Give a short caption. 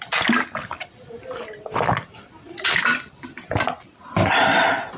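Drinking from a plastic sports bottle: a string of gulps and slurps of liquid.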